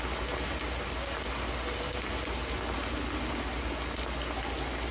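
Potato strips frying in a pan of oil: a steady sizzle with many small crackles and pops as the oil foams hard around them. It is the sound of the potatoes' moisture boiling off in the hot oil.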